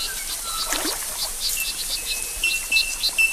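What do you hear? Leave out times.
Birds chirping and calling, many short calls one after another.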